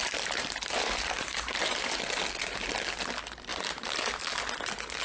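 Plastic candy bag of Hershey's Kisses crinkling and rustling in irregular bursts as it is handled and opened, with a short lull partway through.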